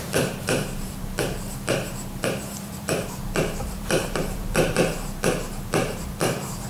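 Stylus tip tapping and clicking on the glass of an interactive touchscreen display while a word is handwritten: faint, sharp clicks about two a second, over a low steady hum.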